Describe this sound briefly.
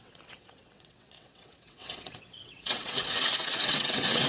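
Dry palmyra palm fronds and leaf-stalk bases rustling and scraping as a man climbs the trunk.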